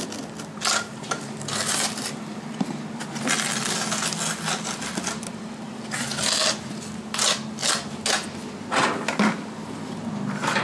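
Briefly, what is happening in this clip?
Red plastic tile-leveling caps being twisted down onto their clips and ceramic tiles being handled.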